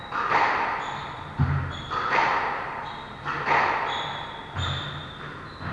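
Squash rally: the ball strikes rackets and walls about once a second, each hit echoing around the court, with short high shoe squeaks on the wooden floor and a few heavy footfalls between the hits.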